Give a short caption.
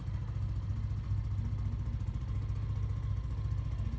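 Yamaha Aerox 155 scooter's single-cylinder engine idling through a Daeng Sai4 aftermarket exhaust pipe.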